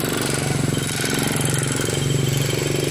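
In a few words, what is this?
engine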